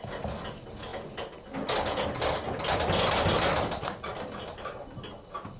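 A mesh sack of ginger being carried and heaved into a truck's cargo bed: rustling and scraping that build to a couple of heavy thuds about three seconds in, then die away.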